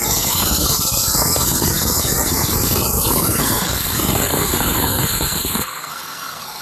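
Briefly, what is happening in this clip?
Horizontal sawmill band saw running, its blade cutting lengthwise through a log.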